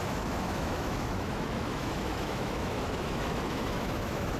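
Steady rush of surf washing against the rocks, mixed with wind buffeting the microphone.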